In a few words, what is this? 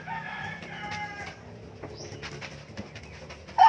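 rooster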